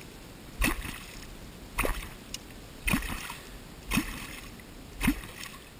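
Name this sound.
catfish clonk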